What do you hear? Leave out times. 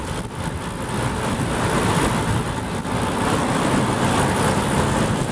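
Road traffic passing close by.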